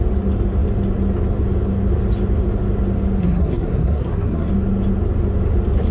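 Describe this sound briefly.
Steady driving noise of a road vehicle under way: a low, even engine hum over road rumble.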